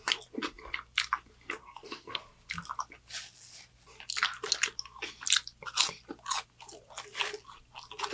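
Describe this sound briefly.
Close-miked chewing of a Burger King Whopper: a steady run of short mouth clicks, smacks and small crunches.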